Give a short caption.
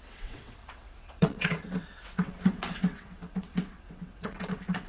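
Irregular plastic clicks and knocks as a replacement drain rotor is pushed down and turned clockwise into its housing in the bottom of a Fisher & Paykel DishDrawer tub, under standing water.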